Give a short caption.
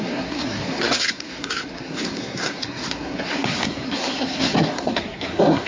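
Scattered knocks, clicks and cardboard handling noises while a refrigerant jug is being handled.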